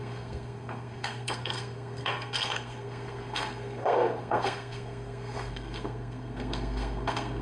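Metal clinks and knocks of an espresso portafilter and tamper being handled and set down, a scatter of sharp taps with the loudest knock about three and a half seconds in, over a steady low hum.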